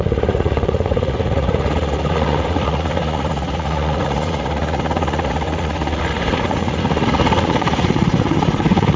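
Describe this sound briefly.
UH-60 Black Hawk helicopter's rotor and twin turboshaft engines running, growing louder as it comes in close to hover and land.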